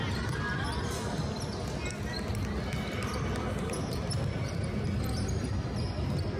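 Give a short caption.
Basketball game in a large echoing gym: a basketball bouncing on the hardwood court amid a continuous din of players and spectators calling out.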